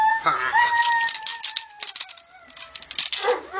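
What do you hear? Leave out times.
A Dobermann puppy tugging and scuffling on a rag tug toy held by a handler, with short scuffs and rustles throughout.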